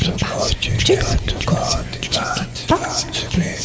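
Whispered, breathy vocal sounds into a microphone in short puffs with a few brief pitch slides, over a steady low hum.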